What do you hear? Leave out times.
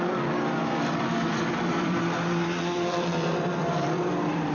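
Several Outlaw Tuner-class race cars running laps on a dirt oval, their engines droning steadily and overlapping, with no break in the engine noise.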